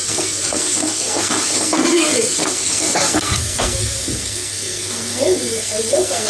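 Onion-tomato masala frying and sizzling in a metal pan while a slotted spatula stirs it, with repeated short scrapes of the spatula against the pan.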